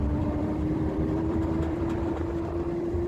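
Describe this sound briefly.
A vehicle's engine and road rumble, heard from inside the cab while driving.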